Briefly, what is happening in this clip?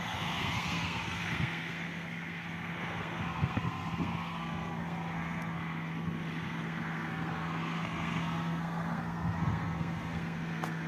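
Distant John Deere 8335R tractor's six-cylinder diesel engine droning steadily under load as it pulls a plough, growing slowly louder as it approaches.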